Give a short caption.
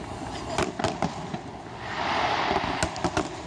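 Fireworks display: aerial shells bursting in a string of sharp bangs over a steady low rumble.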